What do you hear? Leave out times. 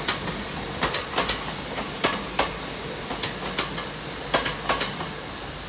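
LNER Azuma passenger train rolling into the station at low speed.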